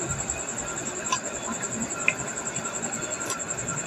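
Spiced masala sizzling and crackling in hot oil in a cooking pot as raw mutton pieces go in, with a few light clicks of the meat and spoon against the pot. A thin steady high-pitched whine sits in the background.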